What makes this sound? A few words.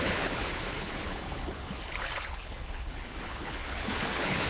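ocean waves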